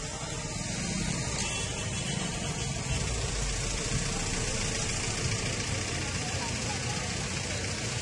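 Outdoor street sound: a steady wash of noise with a vehicle engine running and indistinct voices in the background.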